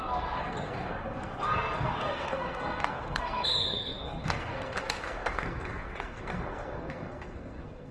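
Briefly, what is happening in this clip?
Gym basketball play: a ball bouncing on the hardwood floor amid shouting players and spectators.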